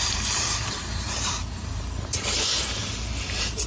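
Rag wiped over hot copper refrigerant tubing that has just been unsweated with a torch, hissing in two short bursts, one near the start and one about halfway through.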